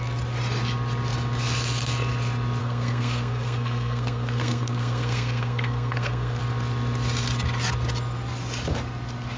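Rustling and light clicks of hands handling a styrofoam incubator lid and a plastic egg tray as an egg is set back in, with a sharper knock about one and a half seconds in and another near the end. A steady low hum runs underneath.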